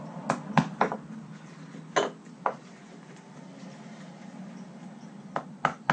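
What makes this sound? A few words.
scraping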